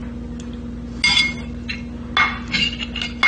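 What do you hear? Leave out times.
Cutlery clinking against a plate.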